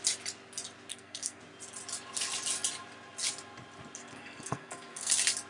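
Rustling, crinkling and light clicks of things being handled close to the microphone, coming in short irregular bursts, with a louder rustle near the end.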